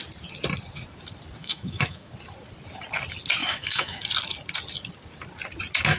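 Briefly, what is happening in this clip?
Close-miked chewing and wet mouth sounds of rice and aloo posto being eaten by hand, with many short clicks and smacks.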